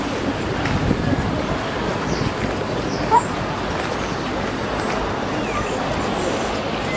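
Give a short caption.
Busy street and market ambience.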